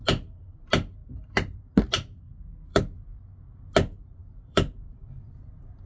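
The spine of an opened SITIVIEN ST-143 liner-lock folding knife being struck against a wooden stick in a lock test: eight sharp knocks at uneven intervals, one of them a quick double about one and a half seconds in. The liner lock holds and the blade does not close.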